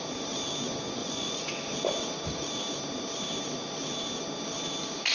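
20 W Raycus fiber laser marking machine running while it engraves a photo, with a steady high buzz that pulses about twice a second over a low hum. A short burst of noise comes near the end.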